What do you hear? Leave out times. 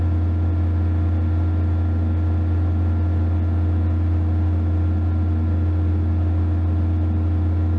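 Kubota F300SW engine-driven welder-generator running steadily, generating power at its outlets. Its engine holds one even, low drone with no change in speed.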